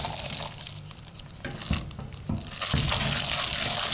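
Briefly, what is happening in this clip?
Wooden spoon stirring and scraping a moist, crumbly cottage-cheese and sheep's-curd mixture in a stainless steel pot over low heat, the early stage of cooking it down into a cheese paste. A steady wet stirring noise with frequent small knocks of the spoon against the pot.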